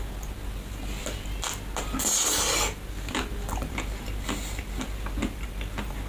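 Close-up mouth sounds of eating a chocolate-coated Magnum ice cream bar: a bite, then quiet chewing with small wet clicks. A louder, hissy, breathy sound lasts just under a second about one and a half seconds in.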